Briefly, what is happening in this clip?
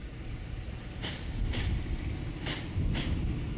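Diesel shunting locomotive running light past on station tracks.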